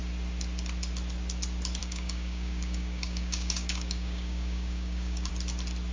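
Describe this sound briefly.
Computer keyboard typing in quick runs of keystrokes separated by short pauses, faint, over a steady low electrical hum.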